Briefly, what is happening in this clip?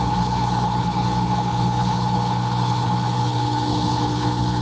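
Kennametal Mill 4-12 KT tangential milling cutter taking a steady cut in metal on a CNC mill. It makes a constant machining drone with a strong high whine that holds the same pitch throughout.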